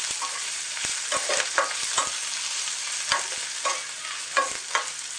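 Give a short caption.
Boiled babool (acacia) pods and spices frying in oil in an aluminium frying pan with a steady sizzle. A metal spoon stirs them, scraping and knocking against the pan in irregular strokes, mixing the spices in.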